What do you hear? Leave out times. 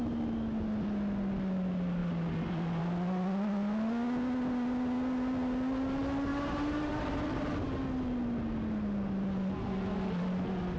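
Legend car's Yamaha motorcycle engine at racing speed, heard from inside the car.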